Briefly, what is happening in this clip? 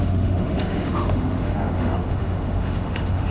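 A gull calling.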